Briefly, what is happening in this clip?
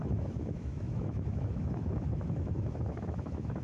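Floodwater rushing steadily over the overflow weir of an overflowing village tank, with wind rumbling on the microphone.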